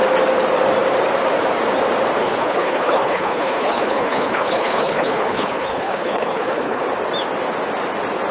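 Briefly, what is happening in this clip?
Bamboo leaves and stems rustling in the wind as a steady, even rush.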